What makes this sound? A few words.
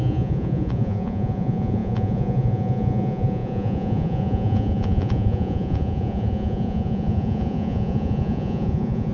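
bus engine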